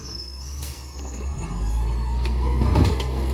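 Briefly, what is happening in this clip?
Automated side-loader garbage trucks collecting curbside carts: the diesel engine runs and revs up while the hydraulic arm grabs, lifts and shakes the carts into the hopper, with repeated knocks and clatter of the carts against the truck.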